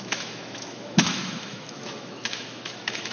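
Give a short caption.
Drill rifles being spun, caught and slapped in an armed exhibition drill: a series of sharp wooden clacks and knocks, about six.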